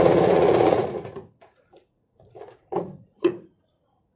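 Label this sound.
sewing machine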